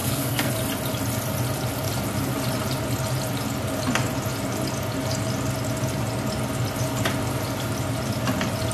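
Metal spoon stirring broth in a cooking pot, clinking against the pot four times, over a steady kitchen hiss and hum.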